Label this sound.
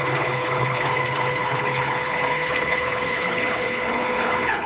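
stepper motor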